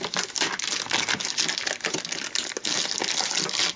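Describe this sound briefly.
Plastic wrap being pulled and crumpled off a trading-card tin: continuous crinkling, with a few sharp clicks.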